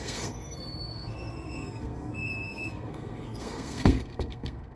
Sound effects > Objects / House appliances
Mario's Italian Restaurant door opening, squeaking and closing. Exterior perspective.